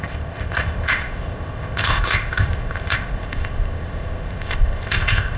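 Computer keyboard keys pressed in scattered sharp clicks, some in quick pairs, as shortcuts such as Ctrl+Z (undo) are entered.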